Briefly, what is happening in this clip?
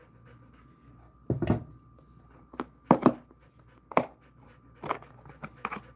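A Jindo mix dog panting steadily with its mouth open and tongue out, cooling down after a walk.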